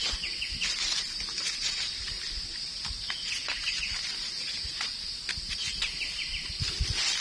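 Dry leaf litter and twigs crackling in scattered short clicks as gloved hands pick mushrooms, over a steady high-pitched insect drone.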